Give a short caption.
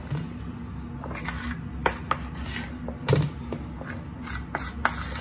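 Flour-and-water sourdough starter paste being mixed by hand in a stainless steel bowl: irregular wet scraping and rubbing against the metal sides.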